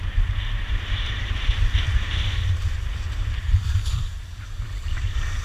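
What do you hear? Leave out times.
Wind rumbling on a GoPro's microphone during a downhill ski run, over the hiss of skis sliding on packed snow.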